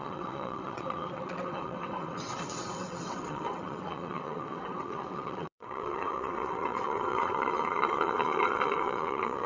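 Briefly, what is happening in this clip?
Vertical wet grinder running with a steady mechanical hum from its motor and turning stone rollers.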